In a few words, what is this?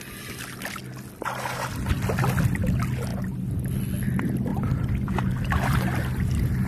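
boat motor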